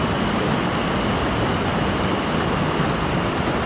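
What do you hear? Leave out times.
Mountain stream rushing: a steady, fairly loud wash of water noise that holds unchanged throughout.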